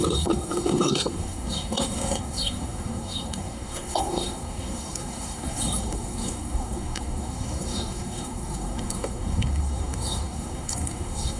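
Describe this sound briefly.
Metal clanking of the black cooking pot's lid being lifted off and handled.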